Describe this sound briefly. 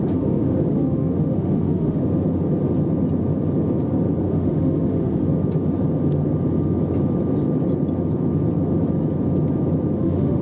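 Steady in-flight cabin drone of an Airbus A321neo: engine and airflow noise heard from inside the cabin, with a faint steady high whine in the background.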